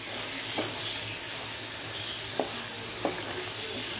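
Carrot halwa sizzling in ghee in a pan while a spoon stirs through it, with a few short scrapes of the spoon against the pan. The milk has fully boiled off and the halwa is nearly cooked.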